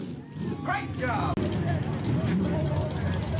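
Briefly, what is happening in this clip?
Mud bog truck engines at high revs, with tyres churning through mud.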